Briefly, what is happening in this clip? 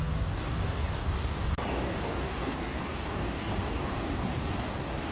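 Steady rush of falling water from a waterfall. The noise is even throughout.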